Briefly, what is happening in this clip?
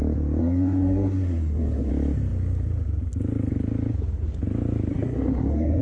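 Off-road vehicle engine running at low speed.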